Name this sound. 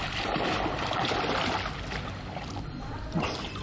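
swimming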